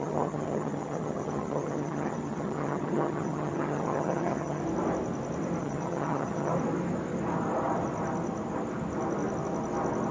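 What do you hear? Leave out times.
Steady hum of distant city traffic, with a high, pulsing insect trill over it.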